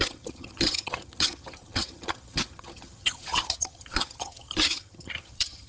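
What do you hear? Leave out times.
Biting and chewing a chocolate-coated Magnum ice cream bar: the hard chocolate shell cracks and crunches in many sharp, irregular crackles, with chewing between.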